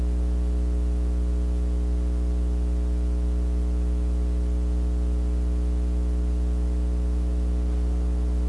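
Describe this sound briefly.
Steady low electrical hum with a stack of evenly spaced overtones.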